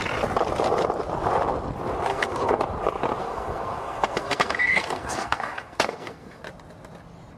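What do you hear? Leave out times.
Skateboard on concrete.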